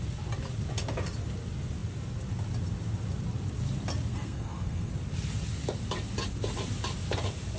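Rice noodles sizzling in a hot wok while a metal spatula scrapes and clanks against the wok: a few strikes early on, then a quick run of them from about halfway, when the sizzling also grows louder. A steady low rumble runs underneath.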